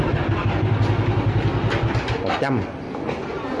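Small motorbike engine idling with an even, low putter that dies away about two seconds in.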